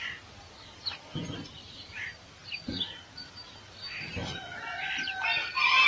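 A rooster crowing near the end, with small birds chirping and a few light knocks.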